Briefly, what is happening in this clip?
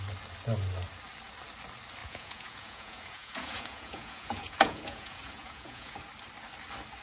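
Shrimp and vegetables sizzling steadily as they fry in a pan, with a wooden spatula stirring and scraping against the pan a few times.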